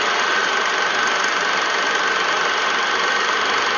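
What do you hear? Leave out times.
Film projector running: a steady mechanical whirr with a constant high whine, unchanging throughout.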